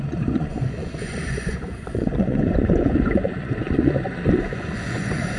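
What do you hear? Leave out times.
Scuba breathing heard through an underwater camera housing.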